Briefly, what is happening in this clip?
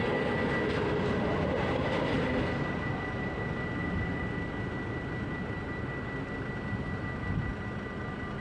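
Level-crossing bells ring steadily at a closed Dutch AHOB crossing while an NS SGMm Sprinter electric train passes.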